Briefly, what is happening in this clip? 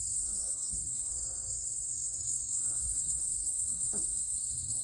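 Steady high-pitched chorus of summer insects.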